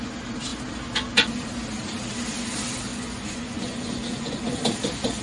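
Commercial gas wok burner running steadily under a carbon-steel wok, with a ladle clinking against the wok a few times about half a second in and again in a quick run near the end. The burner noise drops away sharply just before the end.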